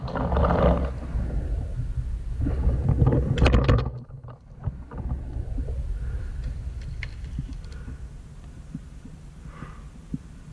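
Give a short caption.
Loud rumbling wind and handling noise on a body-mounted camera's microphone as a paintball player moves across the field, broken by a few sharp clicks.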